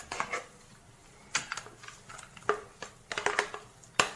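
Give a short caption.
A plastic mixer-grinder jar knocking and scraping against a steel bowl while coarsely ground chana dal batter is emptied out of it: a string of irregular sharp taps and knocks.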